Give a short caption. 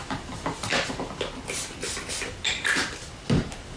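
Painting supplies being handled on a worktable.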